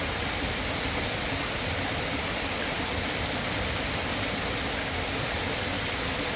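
Steady rushing of a fast river's water, an even noise that does not change, with one sharp click right at the start.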